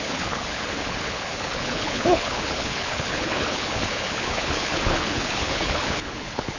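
Steady rush of flowing creek water, with one short pitched call about one and a half seconds in. The rush cuts off suddenly near the end.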